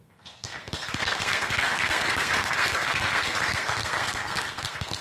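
Audience applauding, starting about half a second in and stopping fairly abruptly near the end.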